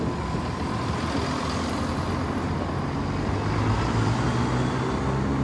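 Class 170 Turbostar diesel multiple unit passing close by at low speed, its diesel engines running, getting a little louder as it comes alongside.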